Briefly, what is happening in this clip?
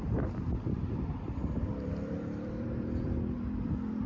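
Cars driving over a railroad crossing, with wind buffeting the microphone.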